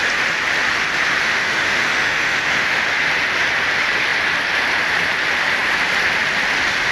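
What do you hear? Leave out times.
Heavy rain falling steadily on a pond, a dense, even hiss of drops on the water that neither rises nor falls.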